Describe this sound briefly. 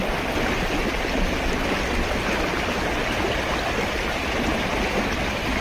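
Rain falling on the open water of a flooded lake: a steady, dense hiss of many small drops, unchanging throughout.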